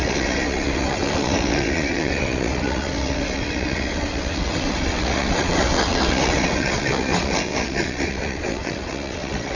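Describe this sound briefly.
Loaded freight cars (hoppers and tank cars) rolling past close by: a steady rumble of steel wheels on the rails with clickety-clack over the rail joints and a steady whine from the wheels.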